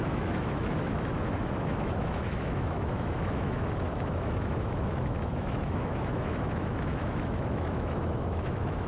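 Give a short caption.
Cessna 182T rolling along the runway with its six-cylinder Lycoming IO-540 at idle, heard as a loud, steady rush of engine, propeller and air noise from a camera under the wing.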